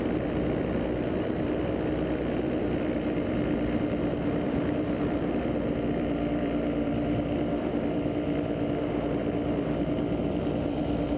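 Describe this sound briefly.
Ultralight trike's engine and propeller running steadily in flight, a constant loud drone whose pitch holds level throughout.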